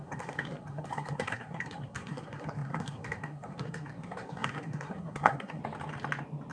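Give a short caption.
Steady, fast typing on a Niz Plum Micro84 electro-capacitive keyboard with SA-profile keycaps and an OEM-profile spacebar: a dense stream of keystroke clacks.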